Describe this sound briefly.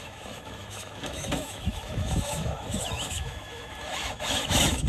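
Traxxas TRX-4 Sport RC rock crawler climbing a rock pile: its electric motor and geartrain whine on and off while the tyres scrape and knock against the rocks.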